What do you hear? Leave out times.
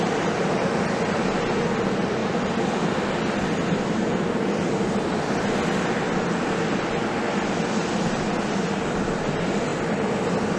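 A USAF CV-22 Osprey tiltrotor's turbines running steadily on the ground, a constant whine-and-rush with a low hum.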